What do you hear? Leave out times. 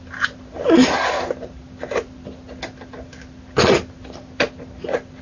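Plastic RC truck chassis being handled on a tabletop.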